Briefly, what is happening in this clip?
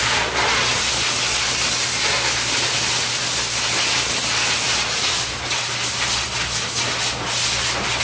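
Pet grooming hose dryer blowing air onto a puppy's coat: a loud, steady rushing hiss over a constant low motor hum, dipping slightly now and then.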